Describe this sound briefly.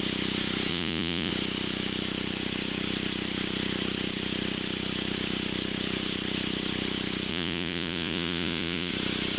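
Electric angle grinder running with its disc pressed against a steel rail, grinding off the burr (the extra edge) on a railway point rail. Steady motor whine mixed with the hiss of the disc cutting metal.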